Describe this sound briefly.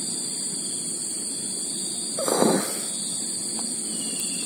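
Insects droning steadily, a high whine at two pitches.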